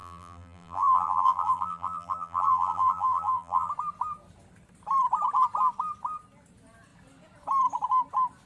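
Zebra dove (perkutut) cooing loudly in rapid runs of short, falling staccato notes. It gives a long phrase of about three and a half seconds, a shorter one a little after, and a brief one near the end.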